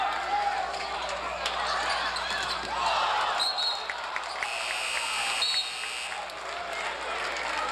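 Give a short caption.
Basketball game in a gym: the crowd and players talk and call out indistinctly throughout, over a basketball being dribbled on the hardwood court.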